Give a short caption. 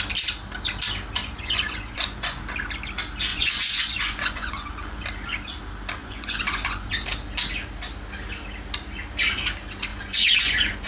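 Pet budgerigars chirping in their cage: a string of short, sharp, high chirps at an irregular pace, with a few louder calls among them.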